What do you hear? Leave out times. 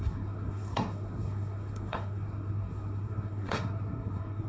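Handling a folio tablet case.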